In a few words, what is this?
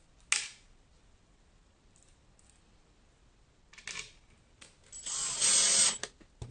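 cordless drill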